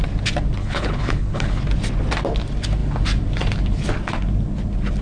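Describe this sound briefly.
A deck of animal spirit oracle cards being shuffled by hand: a run of irregular soft clicks and snaps of cards against one another, over a steady low hum.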